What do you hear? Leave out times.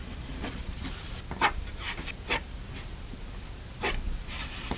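Graphite pencil scratching on paper, stroking lines along a steel ruler and freehand: an irregular run of short, sharp strokes.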